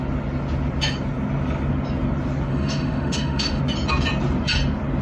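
Small clicks and ticks from handling a liquid lipstick tube, its applicator wand and a compact mirror: about half a dozen, mostly in the middle. They sit over a steady low hum.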